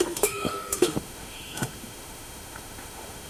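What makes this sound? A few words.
clinking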